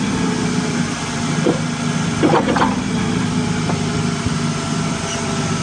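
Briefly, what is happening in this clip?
Toyota forklift engine idling steadily while its rotating clamp attachment is turned.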